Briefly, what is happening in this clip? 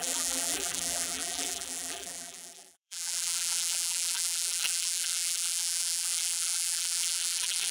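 Steam locomotive LMS Princess Royal class Pacific No. 6201 Princess Elizabeth standing with steam up, letting off a loud, steady hiss of escaping steam.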